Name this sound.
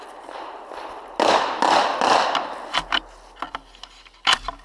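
gunfire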